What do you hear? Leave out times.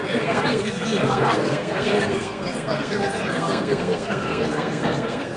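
Indistinct chatter of many people talking at once, a steady babble of conversation with no single voice standing out.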